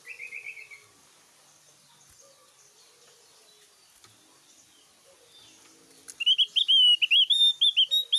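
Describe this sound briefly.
Javan grey-throated white-eye (opior Jawa) singing.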